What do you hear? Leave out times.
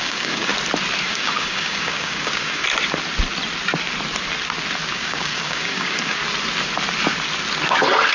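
Steady hiss of light rain falling.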